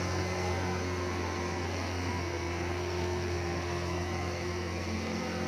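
Diesel engine of an LGMG MT60 mining dump truck running at a steady, low hum as the loaded truck drives slowly on a dirt haul road.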